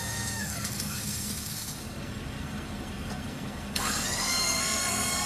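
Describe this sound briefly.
Electric-hydraulic pump motor of a dump truck's bed hoist running with a steady whine, driving the hoist cylinder.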